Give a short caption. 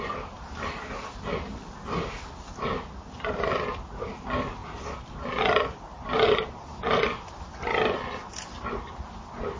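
Fallow deer bucks grunting in the rut.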